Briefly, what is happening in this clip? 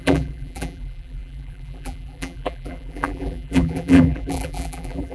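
Hand drywall saw cutting through a plaster-skimmed drywall ceiling.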